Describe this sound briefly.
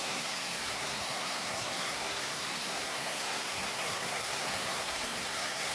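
Small waterfall cascading down between boulders into a rock pool: a steady, even rush of falling and splashing water, running with much more water than usual.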